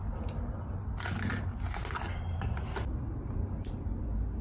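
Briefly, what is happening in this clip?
Light handling noises of a peeled sticker and a hydraulic brake lever: a scattering of faint clicks and rustles over a low steady hum.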